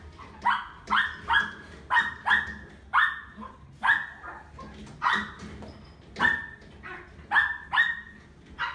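Puppy barking in a run of about twenty short, high yaps, one or two a second.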